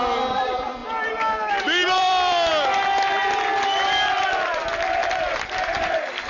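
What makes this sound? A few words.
crowd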